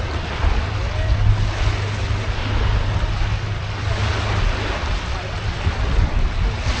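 Wind buffeting the microphone: a steady low rumble under an even rushing hiss.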